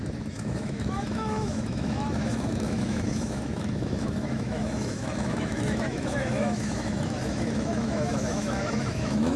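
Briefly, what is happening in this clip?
Steady drone of race-car engines idling at a drag strip's start line, with people talking over it.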